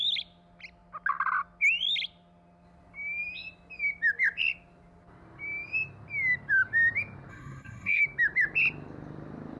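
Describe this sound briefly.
White-rumped shama singing.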